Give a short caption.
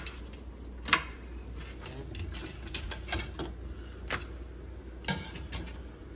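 Metal tongs clicking and scraping against a stainless steel stockpot as steamed blue crabs are lifted out.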